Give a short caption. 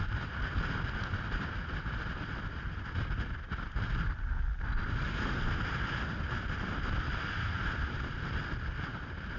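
Strong wind buffeting the microphone with a steady low rumble, over rustling of tent fabric as a dome tent is taken down.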